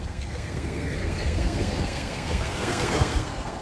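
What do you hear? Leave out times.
Small waves breaking and washing in shallow surf, with wind buffeting the microphone.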